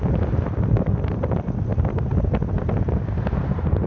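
Wind buffeting the microphone of a phone held at the window of a moving car, a steady low rumble with crackles, over the car's road noise.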